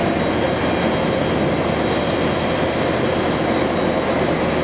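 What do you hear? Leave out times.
Boeing 747-400D jet engines running with a steady rush.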